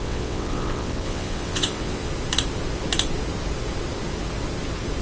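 Five faint, sharp clicks at a computer, spaced unevenly a second or so apart, over near-silent room tone.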